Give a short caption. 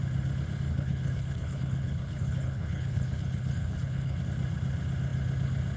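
Land Rover Discovery 300Tdi's four-cylinder turbodiesel idling steadily.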